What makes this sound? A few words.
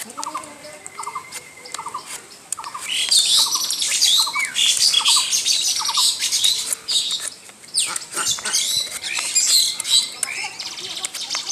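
birds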